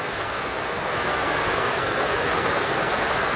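Very heavy rain falling, heard as a loud, steady, even hiss with no breaks.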